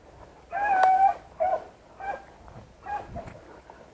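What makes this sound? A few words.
dog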